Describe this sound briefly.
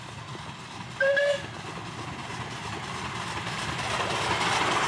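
Miniature steam locomotive, a rebuilt Bulleid 'Merchant Navy' 4-6-2, approaching and passing with its goods wagons.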